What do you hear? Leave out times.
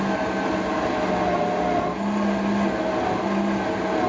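Vitamix blender motor running steadily, whipping an oil, ginger and garlic dressing into an emulsion.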